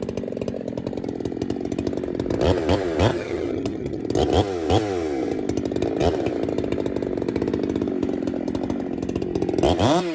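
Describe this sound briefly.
Ported Husqvarna 372 two-stroke chainsaw, converted from a 362 and fitted with a dual-port muffler, cutting Douglas fir logs.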